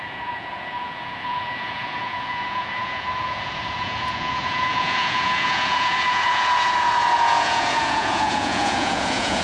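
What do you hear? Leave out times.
Boeing 777 jet airliner taking off at full thrust.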